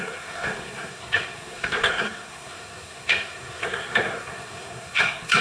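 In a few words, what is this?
cordless drill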